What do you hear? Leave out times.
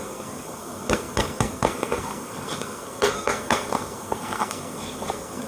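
Clear plastic face shield with a plastic hat brim being handled, giving sharp plastic taps and clicks in three short runs of three to five, with fainter ticks between.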